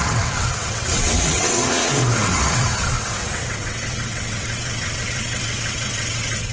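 Daihatsu Fourtrak's turbo engine blipped through its new side-exit exhaust: revs falling away at the start, a second rev rising and falling about half a second in, then a steady idle that stops right at the end.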